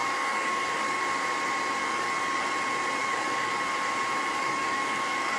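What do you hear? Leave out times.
Handheld hair dryer running steadily: a rush of blowing air with a steady high whine from its motor.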